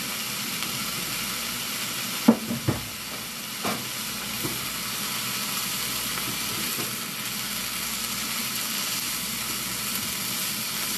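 Kale and broccoli sizzling in a hot skillet as they are stirred with a spatula, just splashed with a little Worcestershire sauce. A few sharp knocks come between about two and a half and four seconds in.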